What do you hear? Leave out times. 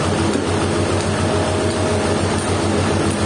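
A heavy engine idling steadily, with an even, rapid low chugging pulse.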